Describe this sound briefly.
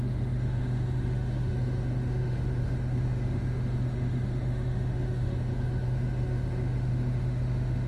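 A combine harvester's engine and unloading auger running at a steady drone with a strong low hum, heard from inside the cab while it unloads grain.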